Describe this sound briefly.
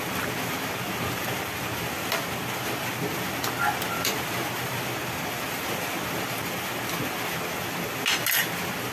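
A utensil clinking a few times against an aluminium wok of simmering soup.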